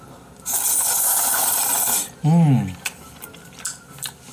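A loud slurp of udon noodles lasting about a second and a half, followed by a short voiced grunt that falls in pitch, then a few faint clicks from chewing.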